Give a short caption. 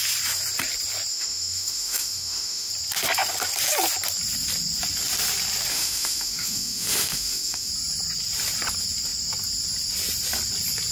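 A steady high-pitched insect chorus, with scattered rustles, crackles and footsteps in dry leaves and undergrowth from someone handling and carrying bamboo shoots in a woven basket.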